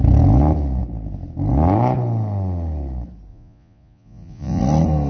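Mazda CX-5's engine revved three times through an aftermarket valved catback exhaust, each rev rising and falling in pitch, the second held longest, with idle between.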